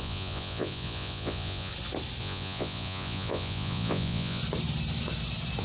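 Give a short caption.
Steady, high-pitched chorus of insects, with scattered sharp clicks throughout.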